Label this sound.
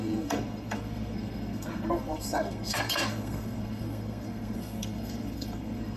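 cooking pan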